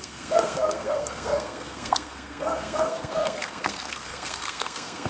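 A dog barking: two bouts of several short barks, the second starting about two seconds after the first, with faint clicks and rustling of handling throughout.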